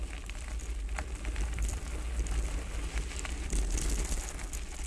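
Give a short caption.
Hardtail mountain bike riding along a dirt trail, heard from a camera on the bike or rider: wind buffeting the microphone as a steady low rumble, with tyres crunching over gravel and the bike rattling in scattered clicks.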